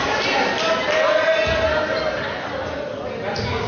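A volleyball bouncing on a hardwood gym floor, with voices talking in the echoing gym.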